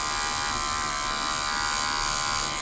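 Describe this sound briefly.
Electric hair clippers buzzing steadily as the blade trims a beard along the neck and jaw.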